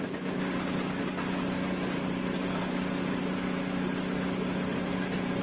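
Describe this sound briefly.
Railway motor trolley's engine running steadily while the trolley travels along the track at speed: a constant low engine drone over a steady rushing noise, with no change in pitch.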